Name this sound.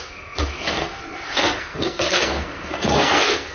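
mortar mixing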